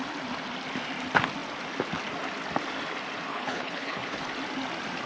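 Shallow mountain river running low over rocks: a steady rush of water. A few short sharp knocks sound over it, the loudest about a second in.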